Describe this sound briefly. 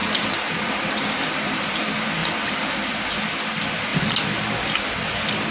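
Eating chicken curry with rice by hand from a metal plate: soft wet squishing of fingers in the curry.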